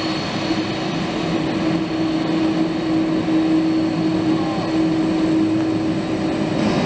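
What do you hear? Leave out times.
Jet engines of a taxiing American Airlines Boeing 767 running at idle thrust.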